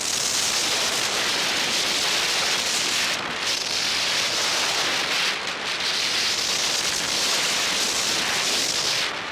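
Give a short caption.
Wind rushing loudly over an action camera's microphone during a fast downhill ski run, mixed with the hiss of skis sliding over snow; the noise dips briefly a few times.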